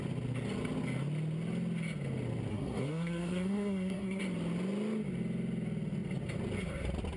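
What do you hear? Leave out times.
Chevrolet 572 big-block V8 in an off-road buggy, revved up and back down again and again under load as the buggy crawls over dirt and rocks, with occasional knocks and clatters from the chassis.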